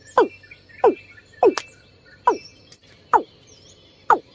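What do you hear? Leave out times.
Watercock calling.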